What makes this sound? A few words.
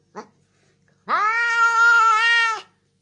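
cat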